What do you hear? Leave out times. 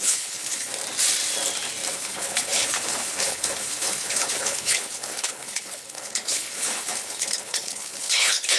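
Seafood broth bubbling and sizzling in a paella pan, with metal tongs clinking and scraping against the pan as the prawn heads are pressed to release their flavour.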